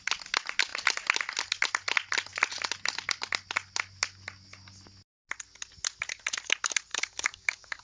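Small audience applauding with quick, irregular hand claps. The clapping cuts out for a moment about four and a half seconds in, then goes on and thins out near the end.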